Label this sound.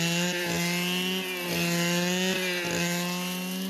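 two-stroke engine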